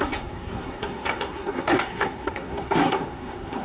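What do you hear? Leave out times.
A plastic electric radiator fan and shroud being worked down into place in a pickup's engine bay: scattered knocks, clicks and scraping of plastic on plastic.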